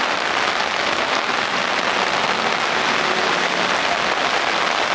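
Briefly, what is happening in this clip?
Very heavy rain pouring onto paved pavement and road: a loud, steady, dense hiss.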